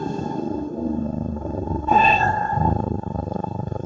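Tabby cat purring close to the microphone, with a single meow a little after two seconds in.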